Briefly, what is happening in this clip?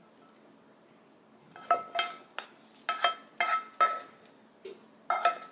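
A utensil clinking against a dish as the meat topping is scooped out onto the pizza.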